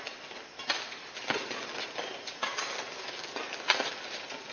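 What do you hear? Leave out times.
Doubles badminton rally.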